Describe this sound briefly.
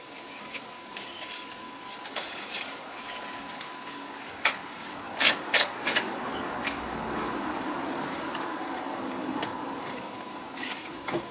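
Handling of a silicone keyboard cover as it is fitted over a wireless keyboard: a few sharp taps and clicks.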